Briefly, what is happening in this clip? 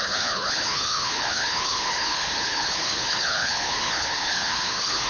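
FPV quadcopter's electric motors and propellers whining loudly, the pitch rising and falling continually as the throttle changes.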